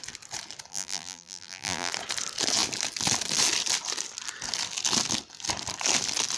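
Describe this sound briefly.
Cellophane shrink-wrap on a DVD case being picked at and cut, with scattered small clicks and scratches.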